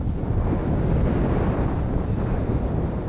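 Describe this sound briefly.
Wind rushing over the onboard camera's microphone on a Sky Eye FPV RC plane in flight: a loud, deep buffeting rumble that swells and eases as the plane banks and dives. No clear motor whine stands out above it.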